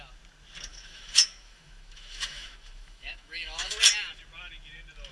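Aluminium extension ladder being extended by hauling on its halyard rope, with rasping scrapes as the rope runs and the fly section slides. Sharp metallic clanks come from the ladder, the loudest about one and a half seconds in and again midway.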